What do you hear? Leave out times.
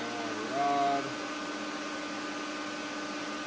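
Steady machine hum with a few constant tones.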